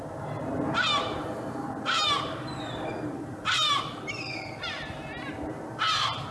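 Gulls calling: about five loud cries that fall in pitch, spaced a second or two apart, with fainter calls between them, over a steady background rush.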